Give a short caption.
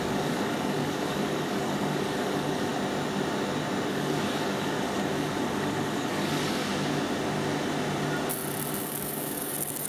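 Laser marking machine running with a steady fan-like hum.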